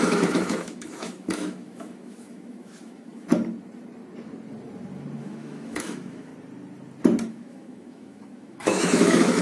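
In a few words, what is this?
sewing machine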